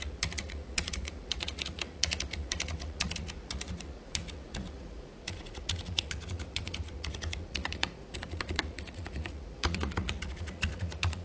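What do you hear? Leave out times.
Continuous typing on an mStone Groove T SF mechanical keyboard fitted with low-noise (silent) red linear switches: a dense, unbroken run of keystrokes in quick succession.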